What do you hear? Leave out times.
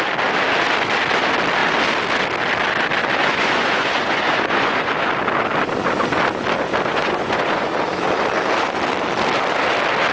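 Steady rush of wind and road noise from riding along a road in an open vehicle.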